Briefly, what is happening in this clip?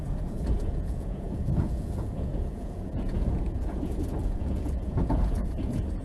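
Passenger train carriage running along the rails, a steady low rumble heard from inside the carriage, with a few sharp clicks.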